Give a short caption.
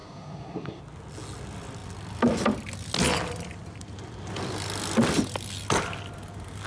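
Bicycle tyres rolling on asphalt and striking a plywood kicker ramp: a scattering of sharp knocks and clunks as the wheels hit the wood and the bike lands.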